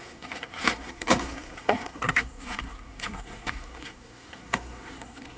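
Handling noise while pitching an A-frame tent: scattered knocks and small metallic clicks and rattles from the tent's metal frame and hooks, mixed with rubber clogs stepping on a wooden deck.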